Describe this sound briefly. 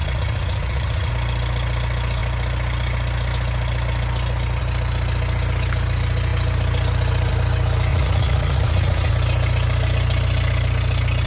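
The four-cylinder engine of a 1964 International B414 tractor idling steadily.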